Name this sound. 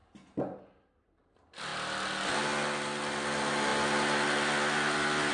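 motor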